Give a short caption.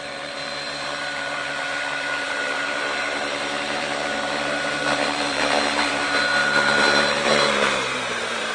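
Align T-Rex 550 electric RC helicopter in flight: the motor and rotor whine steadily.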